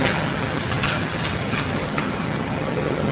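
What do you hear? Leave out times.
Diesel engines of asphalt-paving machinery, a paver and a steel-drum roller, running steadily with a constant low hum.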